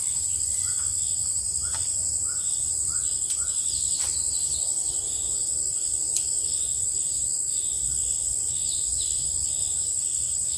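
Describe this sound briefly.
Ambient insect chorus: a continuous high-pitched steady drone of crickets or cicadas.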